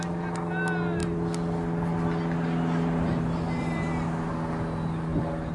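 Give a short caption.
A steady engine drone that holds its pitch.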